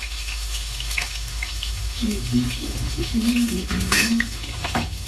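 Oil sizzling steadily in a pan on a gas stove with green chillies frying in it, and a metal spatula clinking sharply a couple of times about three and a half and four and a half seconds in.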